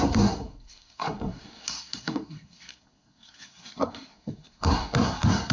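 Hammer driving a brass punch against a rusted sealed bearing in a John Deere mower-deck spindle housing, knocking the stuck bearing out: a quick run of blows at about four a second, a pause with a few lighter taps, then another rapid run of blows near the end.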